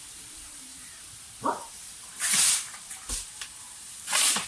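A dog barking, four short barks spread across a few seconds.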